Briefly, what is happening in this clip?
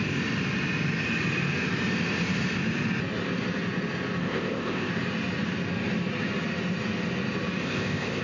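Construction-site noise of jackhammers and grinders played back over loudspeakers.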